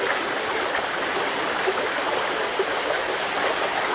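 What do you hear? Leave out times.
Shallow creek running over stones: a steady rush of water.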